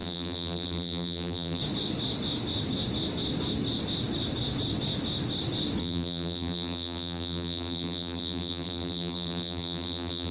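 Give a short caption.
An insect's steady, evenly pulsed high trill, with a low, even background noise beneath it.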